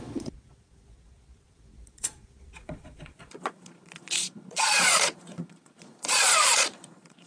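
Small cordless screwdriver driving screws through a metal D-ring hanging bracket into the wooden back of a picture frame: three short runs of the motor, each about half a second, starting about four and a half seconds in, after a few faint clicks of handling.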